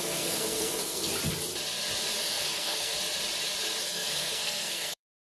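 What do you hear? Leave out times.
Water spraying steadily from a shower head in a shower stall, a continuous hiss of falling water.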